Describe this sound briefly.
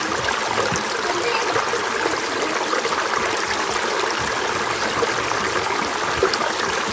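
Shallow rocky stream running steadily over stones and spilling down a small cascade, an even rush of water with no breaks.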